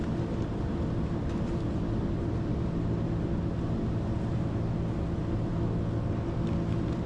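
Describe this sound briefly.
Steady hum of a grass-drying and cobbing plant's machinery.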